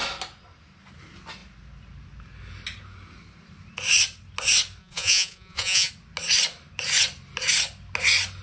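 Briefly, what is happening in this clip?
Hand rasping of a wooden axe handle.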